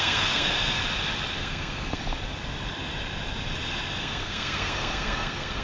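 Steady hiss of light surf washing on a sandy beach, mixed with wind on the microphone, with one soft thump just after the start.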